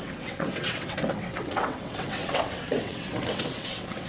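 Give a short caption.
Pages of a large paperback picture book rustling and flapping as it is opened and handled, with a few soft knocks.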